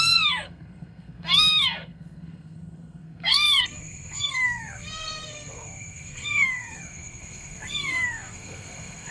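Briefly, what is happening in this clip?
Young kitten mewing repeatedly, calling for its mother.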